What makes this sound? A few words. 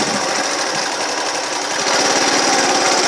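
vehicle engine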